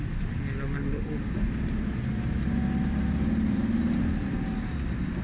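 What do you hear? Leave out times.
Steady low engine and tyre rumble of a moving road vehicle, heard from inside as it drives along. A few brief high, falling whistles sound over it now and then.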